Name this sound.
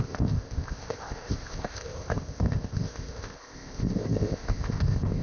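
wind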